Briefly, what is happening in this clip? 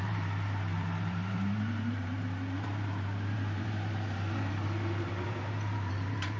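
A steady engine drone runs throughout, with car engines revving over it, their pitch climbing and levelling off again and again.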